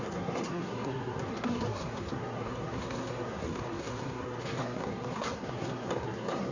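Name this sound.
rummaging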